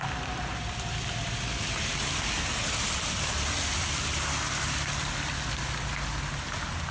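A car drives up and past on a wet road, its tyres hissing loudest about halfway through, over a low engine hum. Early on, the departing electric train's faint whine slowly falls in pitch and fades out.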